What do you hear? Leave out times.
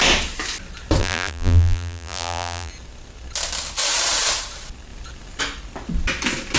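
Plastic jars, lids and containers being handled on a workbench: a series of sharp clicks and knocks.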